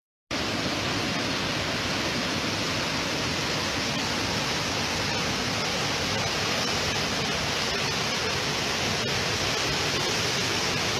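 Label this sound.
floodwater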